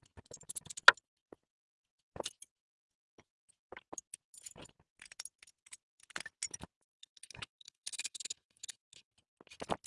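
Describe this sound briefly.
Scattered clinks, taps and scrapes of a black steel desk frame and its loose screws and fittings being handled during assembly.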